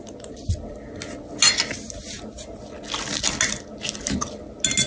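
Metal fork clinking and scraping on a plate while cutting into an omelette: a few sharp clicks and scrapes, with a cluster of them a little past the middle.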